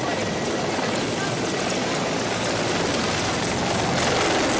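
Military attack helicopters flying low, their rotors and turbines running loudly and growing louder as one passes just overhead near the end, with rotor downwash buffeting the microphone.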